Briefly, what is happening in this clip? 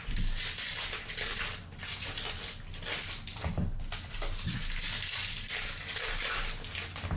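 Foil trading-card pack wrappers crinkling and tearing as packs are ripped open, with cards rustling and sliding in the hands; repeated short scratchy rustles with a few soft taps on the table.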